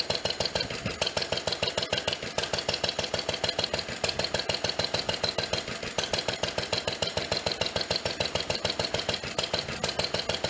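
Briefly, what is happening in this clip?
A 1957 Lister DK single-cylinder stationary engine running steadily with an even firing beat.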